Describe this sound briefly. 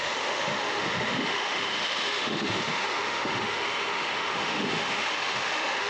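Airbus A330-200 jet engines, Rolls-Royce Trent 700 turbofans, running at taxi power as the airliner rolls past, a steady jet whine and rush that grows louder as it nears.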